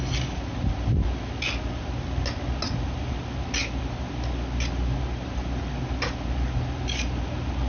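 Fork and spoon clicking and scraping against a plate as noodles are tossed and twirled: light, irregular clicks about once or twice a second, with a dull thump just over half a second in, over a low steady hum.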